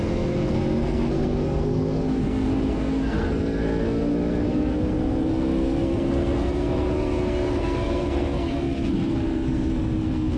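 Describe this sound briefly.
Aprilia Tuono V4 1100 Factory's V4 engine running at speed on a mountain road.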